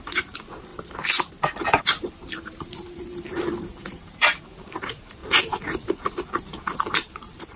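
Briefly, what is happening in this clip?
Close-miked chewing and crunching of food, with many sharp, irregular mouth clicks and smacks.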